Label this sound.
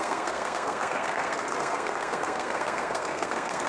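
applause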